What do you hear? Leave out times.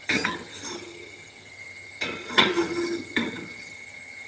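Stainless saucepan of chicken bone broth knocking and clinking a few times on a gas hob's grate.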